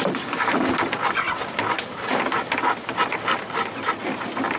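Handling of a white plastic 5-gallon bucket and a short garden hose: scattered light clicks and rubbing as the hose's female end is threaded onto the bucket's pipe fitting.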